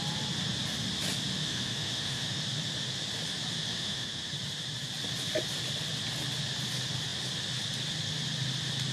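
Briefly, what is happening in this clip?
Steady chorus of insects, an unbroken high-pitched drone.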